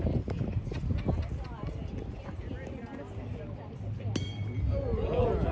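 Background voices of people talking around a youth baseball field. About four seconds in there is a single sharp metallic clink with a short ring.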